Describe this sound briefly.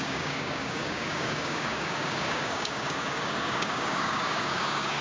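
Steady road traffic noise, with the low hum of engines swelling and fading as vehicles pass several times.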